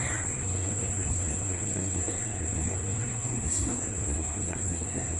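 Distant low rumble of a freight train hauled by two ALCO WDG3A diesel locomotives, under a steady high-pitched insect drone. A crow caws faintly near the start and again near the end.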